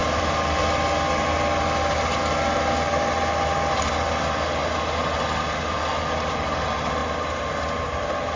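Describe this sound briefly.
Kubota farm tractor's diesel engine running steadily while pulling a rear rotary tiller fitted with a ridger through the soil.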